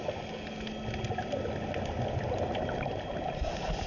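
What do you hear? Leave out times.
Underwater sound heard through a GoPro's waterproof housing.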